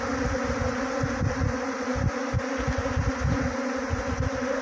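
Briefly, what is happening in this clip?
A honey bee swarm buzzing in a steady drone as it crowds into and around the entrance of a wooden bee box. A few soft low bumps are heard now and then.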